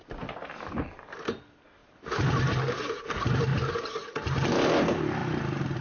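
Sachs 303 rotary (Wankel) snowmobile engine being started: a second and a half of irregular knocks, a short pause, then the engine catches about one and a half seconds in and runs unevenly for about four seconds before cutting out abruptly. It is loading up with fuel as it runs.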